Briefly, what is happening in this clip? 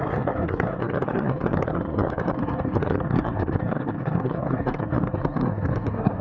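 Wind rushing over the microphone of a motorcycle on the move, steady and loud, with the motorcycle's engine running underneath.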